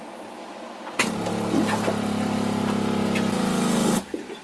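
A boat's small electric freshwater pump starts nearly one and a half seconds in and runs with a steady hum for about three seconds while the freshwater line is tested after a repair. Its tone shifts near the end, and then it cuts off.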